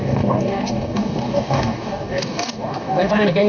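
Men's voices calling out outdoors amid rustling and small knocks, with a low, held pitched sound lasting about a second and a half near the start.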